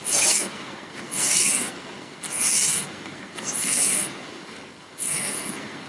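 Wool yarn being drawn through knitted stitches for a sewn rib bind-off, a soft rasping hiss with each pull, five pulls about a second apart.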